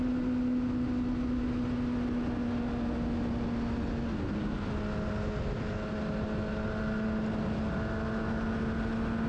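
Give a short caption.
Honda sportbike engine running steadily at freeway speed under heavy wind rush.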